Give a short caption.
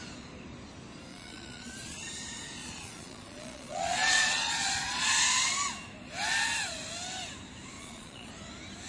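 FPV quadcopter's electric motors whining in repeated surges, the pitch rising and falling with each burst of throttle.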